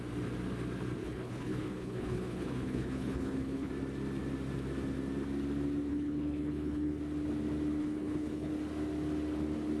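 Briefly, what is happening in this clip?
Boat motor running.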